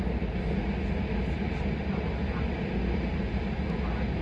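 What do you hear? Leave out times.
Steady low rumble and rush of a Shinkansen high-speed train running at speed, heard from inside the passenger cabin.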